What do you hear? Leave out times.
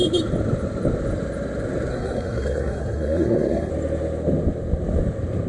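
Vehicle horn honking in traffic.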